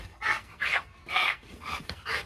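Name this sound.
dog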